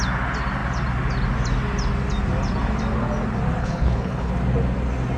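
A small bird sings a run of about nine short, high, falling notes, roughly three a second, that stops a little past halfway. Under it is the low, steady rumble of a river cruiser's engine idling.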